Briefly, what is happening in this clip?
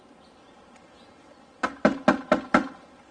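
Knuckles knocking on a glass-paned exterior door.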